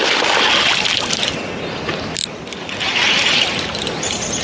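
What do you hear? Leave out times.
Baitcasting reel being cranked by hand, with small handling clicks, over water sloshing against a boat hull.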